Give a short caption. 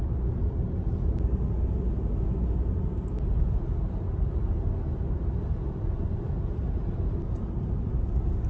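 Steady low rumble of a car driving at road speed, engine and tyre noise heard from inside the cabin.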